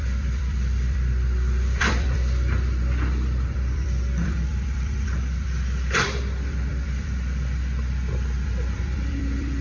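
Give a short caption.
Hitachi ZX110 excavator's diesel engine running steadily with a low rumble, with a few sharp knocks over it.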